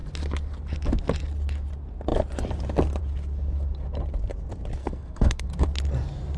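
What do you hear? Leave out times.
Scattered sharp knocks and clicks as tools and car interior parts are handled during stripping of the cabin, over a steady low hum.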